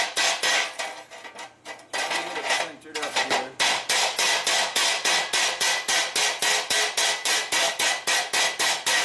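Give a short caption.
Mallet beating a red-hot steel frying-pan blank into a bowl shape on a steel plate.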